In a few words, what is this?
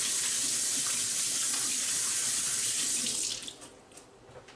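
water tap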